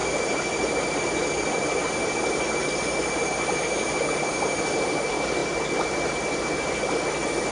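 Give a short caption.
Steady rush and hum of aquarium filtration and air pumps, with a few faint constant high-pitched whines over it.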